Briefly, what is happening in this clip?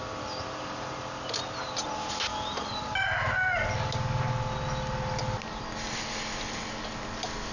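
Chickens clucking and a rooster crowing several times, each call short and rising and falling in pitch. Sharp clicks and knocks fall between the calls.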